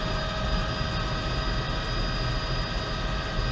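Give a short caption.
Bell 206B3 JetRanger helicopter in steady flight, heard from inside the cabin: the constant whine of its Allison 250 turboshaft engine over a low rumble of rotor and airflow.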